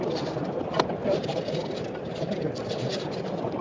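Low steady background noise of a busy hall with faint distant voices, and a single sharp click about a second in as the railing section's bracketed guide slides down onto the post.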